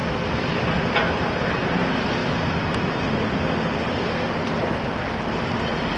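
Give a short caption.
Heavy construction machinery on a demolition site running steadily at a distance: excavator diesel engines and hydraulics as an even rumble.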